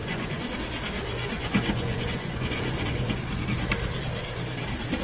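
Wax-based colored pencil shading back and forth on paper at medium pressure: a faint, steady scratching of many quick strokes, with a few light ticks.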